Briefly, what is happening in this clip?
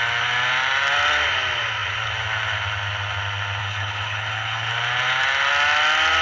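Rotax Mini kart's small two-stroke engine running hard through a lap.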